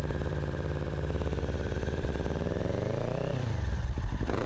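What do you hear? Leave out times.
Kawasaki Ninja motorcycle engine idling while it warms up after a cold start.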